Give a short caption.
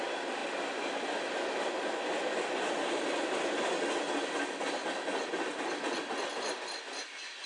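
Freight cars of a CN train rolling past close by: a steady loud rumble and clatter of steel wheels over the rails, with rapid clicking from the rail joints.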